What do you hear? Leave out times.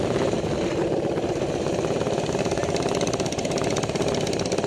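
Minibike's small single-cylinder four-stroke engine running steadily at cruising speed while riding.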